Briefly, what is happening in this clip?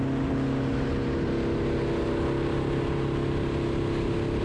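Motorboat engine throttling up.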